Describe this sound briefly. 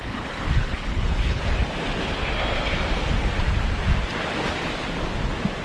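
Sea surf washing and foaming against a rock ledge, with wind buffeting the microphone in uneven low gusts.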